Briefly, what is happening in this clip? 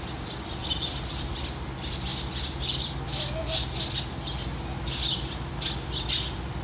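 Wild birds chirping.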